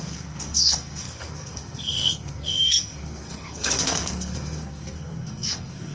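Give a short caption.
Indian ringneck parakeet being lifted out of its cage by hand.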